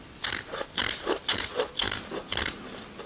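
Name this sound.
chisel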